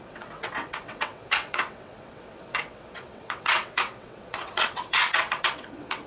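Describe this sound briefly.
Hard 3D-printed plastic parts clicking and knocking together as small pieces are handled and fitted onto a Nerf crossbow body.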